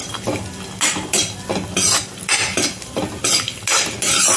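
Metal ladle scraping and clinking against a metal kadhai, with irregular strokes a few tenths of a second apart, as raisins are stirred and roasted in ghee.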